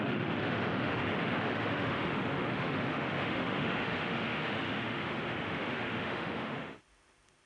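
Honest John rocket's solid-fuel booster motor at launch: a steady rushing roar of rocket exhaust that slowly fades as the rocket climbs away, then cuts off abruptly about six and a half seconds in.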